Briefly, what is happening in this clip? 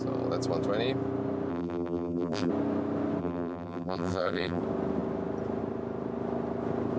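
Ford Ranger Raptor's 2.0-litre bi-turbo diesel engine pulling hard under motorway acceleration from about 70 km/h, heard from inside the cabin.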